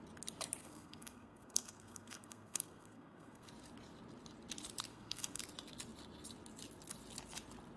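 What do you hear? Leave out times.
Hands handling a roll of washi tape: scattered small clicks and crinkles as fingers pick at the roll.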